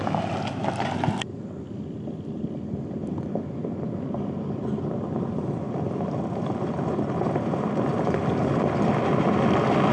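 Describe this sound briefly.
Toyota FJ Cruiser driving along a gravel track toward the listener.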